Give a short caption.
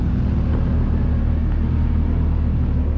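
CFMoto CForce 1000 ATV's V-twin engine running at a steady speed, over a continuous hiss of wind and riding noise.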